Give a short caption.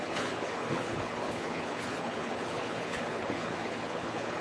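Box fan and air conditioner running: a steady rushing noise with a low hum underneath. A couple of faint clicks sound within it.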